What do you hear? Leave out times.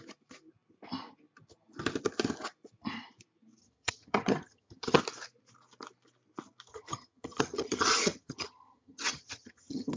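A cardboard shipping case being pulled open and handled, with the trading-card boxes inside slid out and stacked: a run of irregular cardboard scrapes, rustles and knocks.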